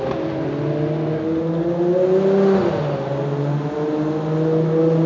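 Ferrari 599XX's V12 engine running at low revs as the car pulls slowly away. Its pitch rises gradually, drops suddenly about three seconds in, then holds and climbs again.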